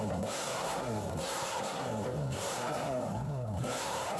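Custom 2003 Honda Valkyrie's flat-six engine, breathing through a Delkevic header and exhaust, revved repeatedly with the throttle blipped about once a second, its pitch climbing and falling with each blip.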